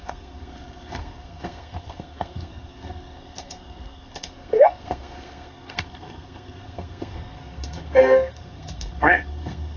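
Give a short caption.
Classic Mac OS alert sounds, sampled one at a time from the Alerts list on a Power Macintosh all-in-one, amid mouse clicks.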